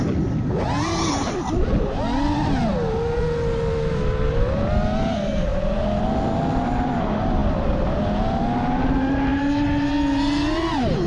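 Five-inch FPV quadcopter's brushless motors (Emax ECO 2207 2400KV) and props whining in flight, the pitch swooping up and down with throttle near the start and end and holding steadier, then slowly rising, in between. Wind rushes over the onboard camera's microphone underneath.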